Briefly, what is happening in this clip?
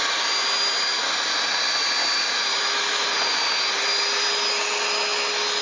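Electric chainsaw running at a steady high whine while carving a wooden post.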